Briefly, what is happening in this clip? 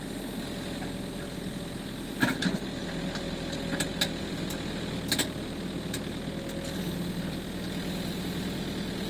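Backhoe loader's diesel engine running steadily as it digs and loads earth into a dump truck.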